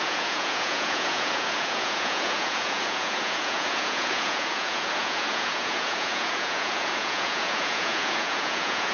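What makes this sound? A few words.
river cascade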